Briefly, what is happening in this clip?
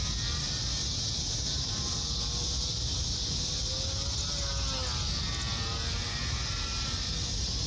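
Distant whine of a small RC plane's motor, rising and falling in pitch as the plane flies about, over a steady high chirring of insects.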